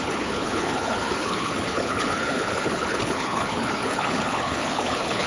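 Shallow hill stream running fast over rocks close by, a steady rushing of water.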